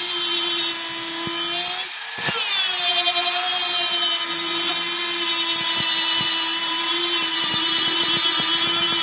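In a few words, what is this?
angle grinder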